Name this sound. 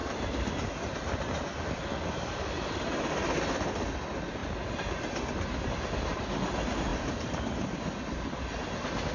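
freight train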